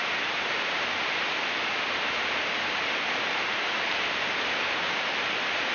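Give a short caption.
Steady rainfall, an even hiss with no breaks.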